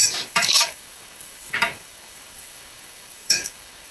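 A few brief kitchen handling sounds, clicks and soft rustles as shredded cabbage and a jar are handled. The loudest comes right at the start, and the rest are fainter and spread out.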